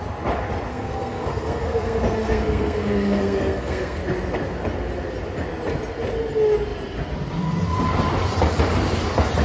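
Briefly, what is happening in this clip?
Hiroshima Electric Railway streetcar approaching and passing close by: its electric motor whine falls slowly in pitch.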